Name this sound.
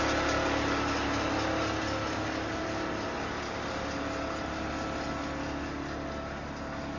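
truck engine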